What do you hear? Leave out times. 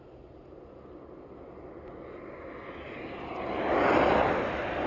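Car traffic passing close on the crossing road.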